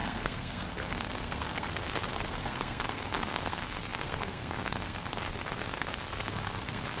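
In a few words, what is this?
rain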